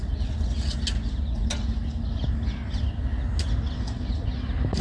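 Outdoor ambience: a steady low rumble with faint short bird calls, and one sharp knock near the end.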